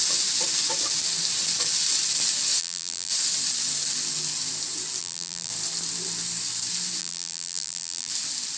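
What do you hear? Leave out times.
Sliced onions and green capsicum sizzling as they fry in a steel pan, with a steady hiss.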